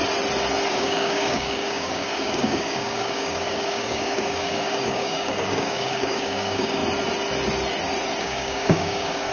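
Electric hand mixer running steadily at medium-high speed, its beaters whipping egg whites into a stiff meringue as sugar goes in; the motor whir turns slightly rattly near the end.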